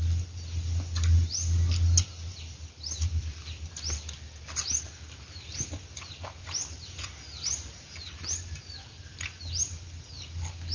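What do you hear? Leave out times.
A bird calling from the surrounding trees.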